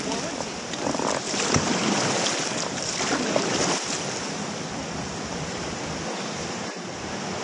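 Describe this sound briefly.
Water sloshing and lapping around an inflatable whitewater raft on calm river water, with faint voices in the background.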